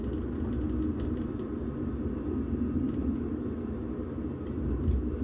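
Bybanen light-rail tram (Stadler Variobahn) running along street track, heard from inside the vehicle: a steady noise of wheels on rails and drive, with a few faint ticks.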